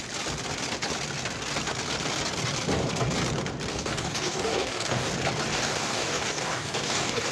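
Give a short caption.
Twin-shaft industrial shredder crushing and tearing a scooter's plastic body panels and metal frame: a dense, continuous crackling and crunching.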